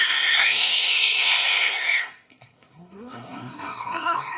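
Black cat yowling angrily while restrained in a towel: a long, wailing yowl with a harsh, hissy edge that drops off about two seconds in, then after a short pause a lower, drawn-out growling yowl begins. This is the defensive cry of a fierce cat being held against its will.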